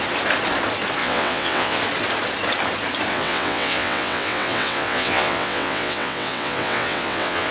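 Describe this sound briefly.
Steady rain falling on a concrete path and an old rusty metal gate: an even wash of rain with many individual drops striking.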